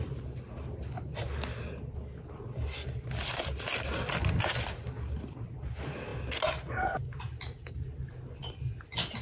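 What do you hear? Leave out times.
Kitchen handling sounds while making cake batter.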